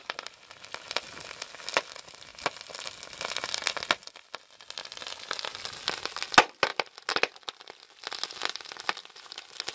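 Chunks of sodium metal reacting on a pond's surface, fizzing and crackling with many sharp pops, the loudest about two-thirds of the way through. The sodium reacts with the water to give off hydrogen, which ignites in small bursts.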